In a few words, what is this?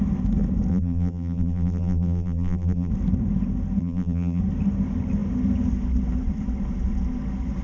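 wind noise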